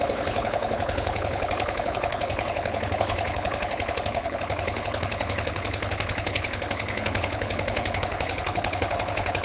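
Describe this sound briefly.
Engine of a road-tarring bitumen sprayer running steadily, with a constant whine over a fast, even chugging, as hot tar is sprayed onto the road.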